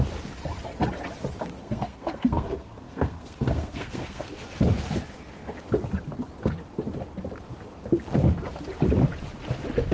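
Small waves slapping irregularly against the side of a drifting boat, over a low wind rumble on the microphone.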